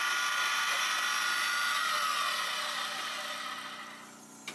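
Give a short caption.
Abrasive cut-off saw's disc grinding through a steel truck axle shaft.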